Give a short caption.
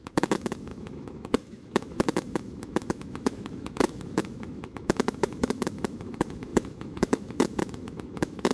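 Fireworks display.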